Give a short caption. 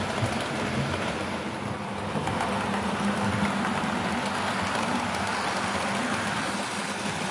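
Model trains running on a layout.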